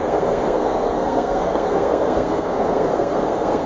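Vintage R1/R9 subway car running along the line, heard from inside the car: a loud, steady running noise that holds even throughout.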